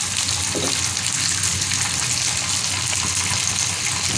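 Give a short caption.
Sliced onions frying in hot oil on an iron tawa.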